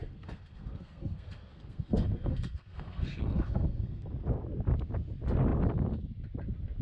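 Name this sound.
cordless drill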